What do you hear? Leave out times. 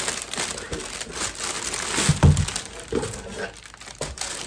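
Thin plastic bag crinkling and rustling as it is handled and pulled out of a cardboard box, with a few soft thumps.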